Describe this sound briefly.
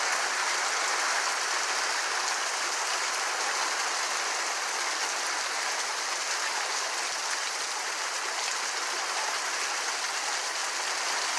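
Heavy rain pouring steadily onto evergreen trees and the ground, a dense, even hiss that holds at the same level throughout.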